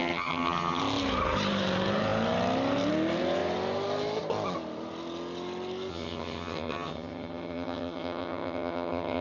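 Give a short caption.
Chevrolet Corvette C7 Stingray and McLaren 720S V8 engines idling side by side at a drag race start, with two short revs.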